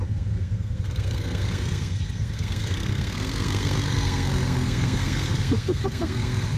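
Quad (ATV) engines: a steady low idle underneath while a quad stuck in the mud pit revs, its engine pitch rising and falling from about one and a half seconds in.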